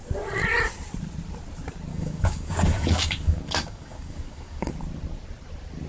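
Kitten purring steadily while it rolls about on a wooden floor, with several sharp rubbing knocks as its body and harness brush the floor and wall, the loudest about two and a half seconds in.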